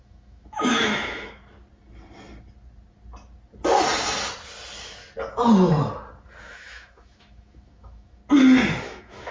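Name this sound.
breathing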